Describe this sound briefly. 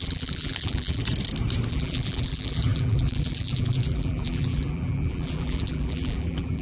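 Close-up handling noise.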